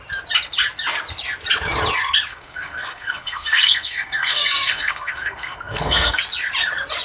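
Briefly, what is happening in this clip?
A flock of budgerigars chattering, a dense run of short high chirps and squawks from many birds at once.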